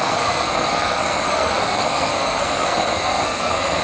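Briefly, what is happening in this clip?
A waterfall on a mountain creek, water rushing in a loud, steady, even hiss.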